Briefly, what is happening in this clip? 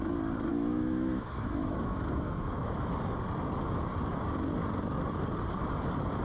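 KTM 300 two-stroke enduro motorcycle engine revving up and down with the throttle while riding.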